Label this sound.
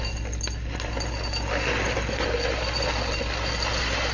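tea leaves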